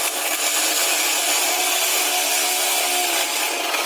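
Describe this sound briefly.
Excavator-mounted crusher bucket grinding waste concrete railway sleepers, over the steady run of the excavator's engine and hydraulics.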